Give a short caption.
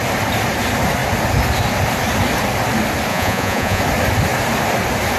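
Steady rain, an even dense hiss with no pauses.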